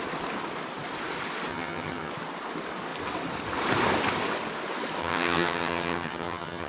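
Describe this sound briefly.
Sea waves washing onto the shore, with wind buffeting the microphone.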